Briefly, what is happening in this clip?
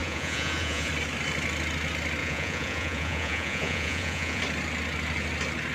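A large wooden fishing boat's inboard diesel engine running steadily with a deep, pulsing low throb as the boat manoeuvres away from the quay.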